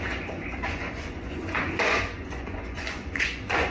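Handling noise from a mat with a strap being folded and rolled up by hand. There are two sharp knocks, one about two seconds in and the louder of the two, the other just before the end, with a few fainter ticks and a low steady hum under it all.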